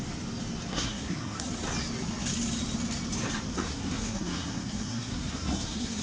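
Train rolling slowly on rails, heard from an open brake van behind a Class 08 diesel shunter: a steady low rumble with a constant engine hum and scattered light clicks.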